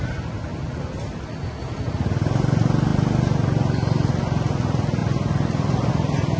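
Low, steady engine rumble from a motor vehicle, growing louder about two seconds in and holding there.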